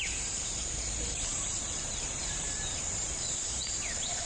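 Steady high-pitched insect chorus, with a few faint short chirps over it.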